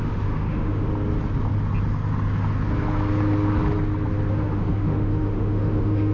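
Turbocharged Scion FR-S flat-four engine and titanium center-exit exhaust at a steady cruise, heard from inside the cabin as an even low drone. A higher hum joins about two and a half seconds in.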